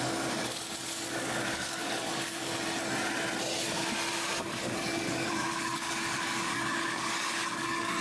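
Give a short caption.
Vacuum cleaner running steadily with a constant hum as its nozzle sucks dry mouse-nest debris out of a car's HVAC housing and evaporator core.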